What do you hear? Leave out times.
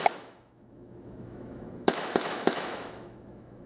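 Ruger 10/22 semi-automatic .22 LR rifle firing in quick strings.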